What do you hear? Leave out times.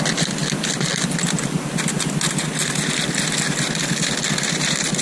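A plastic bottle float and its fishing line being handled.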